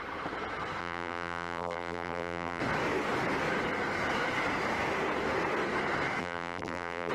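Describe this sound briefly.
JR West electric multiple-unit trains passing at speed.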